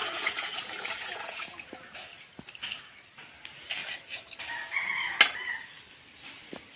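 Rooster crowing with chickens clucking, and one sharp knock about five seconds in.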